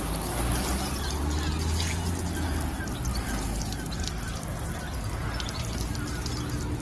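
Garden hose spray gun on shower setting spraying water over a caravan's fibreglass front panel and Perspex windows: a steady hiss and spatter of water on the panels.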